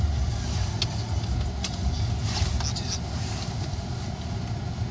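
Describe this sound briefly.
Car engine running at a standstill, heard from inside the cabin as a low, steady rumble, with a few faint clicks over it.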